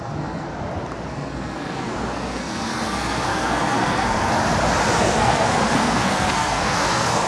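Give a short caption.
A vehicle passing on wet asphalt, its tyres hissing through the water.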